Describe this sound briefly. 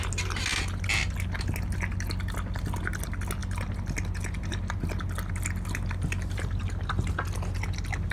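A dog lapping milk from a ceramic bowl.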